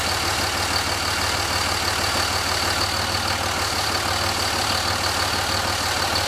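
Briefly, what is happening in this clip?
Dodge Ram heavy-duty pickup's engine idling steadily just after starting, running while the power steering turns the front knuckle to push the hub assembly out.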